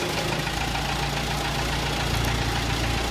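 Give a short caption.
1990 JCB 3CX backhoe loader's four-cylinder Perkins diesel engine running steadily as the front bucket works.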